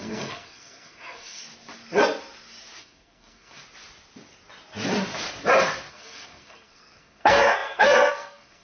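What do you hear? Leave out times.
Small dog barking in short volleys of a few barks each.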